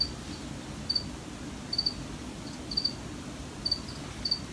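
A cricket chirping faintly and steadily, one short high chirp about every second.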